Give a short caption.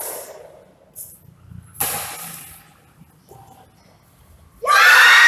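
Badminton rackets striking a shuttlecock in a rally.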